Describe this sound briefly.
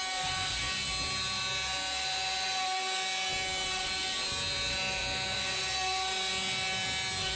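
Electric plunge router running with a steady whine while its cutter mills a recess for a concealed hinge into timber, the cutting noise rising and falling a little as it is moved through the template.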